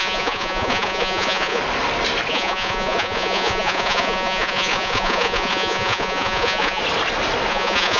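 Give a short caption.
Old stone flour mill running: the long flat drive belt and the millstone spindle's pulley turning fast, with a steady rattling clatter of many small clicks.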